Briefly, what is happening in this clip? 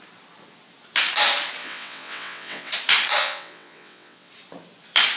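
A stick striking marbles and the marbles clacking across a wooden floor.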